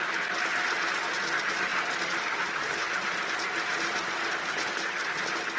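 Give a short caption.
A park-railway train running along the track: a steady mechanical running noise with fast, even clicking throughout.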